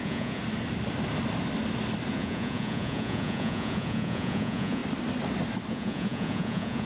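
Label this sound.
freight train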